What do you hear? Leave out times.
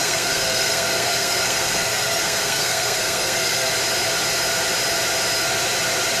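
K40 CO2 laser cutter running an engraving pass: a loud, steady whir and hiss of its fans and air pump, with a few steady high tones over it.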